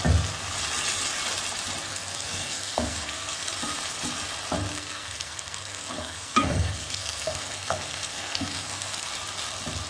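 Yogurt-marinated chicken chunks sizzling in hot oil over a high flame, stirred with a wooden spatula that knocks lightly against the pot now and then. The sharpest knock comes about six seconds in.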